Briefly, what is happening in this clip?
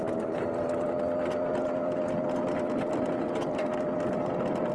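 Homemade miniature ride-on train running steadily along its track: a steady motor drone holding several tones, with light clicking and rattling over it.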